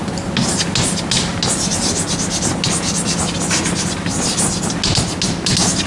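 Chalk writing on a blackboard: faint, short scratches and taps of the chalk, coming in scattered clusters as the letters are written.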